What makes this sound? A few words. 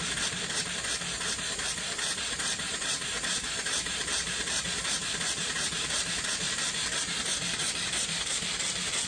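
steam engine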